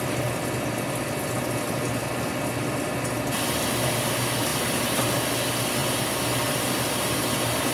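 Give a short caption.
Top-loading washing machine filling with water.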